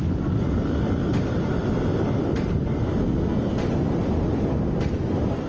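Heavy wind rush on the microphone of a Yamaha NVX 155 scooter riding at speed, with its single-cylinder engine running steadily underneath and a few brief knocks.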